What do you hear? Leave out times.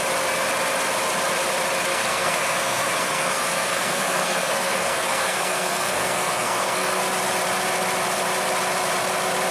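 Kubota DC-108X rice combine harvester at work cutting and threshing rice, its diesel engine running steadily under a dense, continuous mechanical clatter from the harvesting and threshing gear, with a few faint steady whining tones.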